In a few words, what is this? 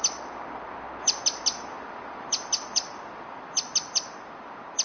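wren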